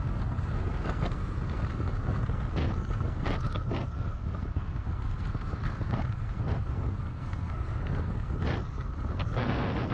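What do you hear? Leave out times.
Wind buffeting a road bike's handlebar-mounted action camera at race speed, about 26 to 29 mph, over a steady rumble of tyres on pavement.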